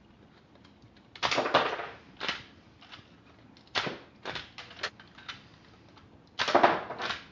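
Home-built Lego semi-automatic pistol, powered by a spring and rubber band, firing several times: sharp plastic clacks of the trigger release and blowback slide, in about four loud clusters with lighter clicks between, the last and loudest about seven seconds in.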